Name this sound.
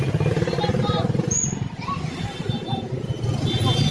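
vehicle engine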